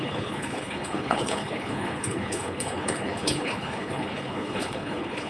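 Fingers mixing rice, fish curry and chanachur on a steel plate: soft wet squishing with scattered light clicks.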